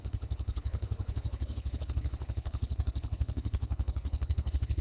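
A 300cc ATV engine idling steadily, an even, rapid pulse of about ten beats a second.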